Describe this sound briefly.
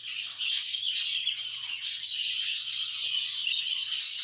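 A cage of pet budgerigars chattering and warbling nonstop.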